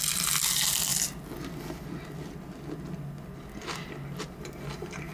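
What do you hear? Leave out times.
Close-miked eating of an egg tart: crackling bites into the flaky pastry shell.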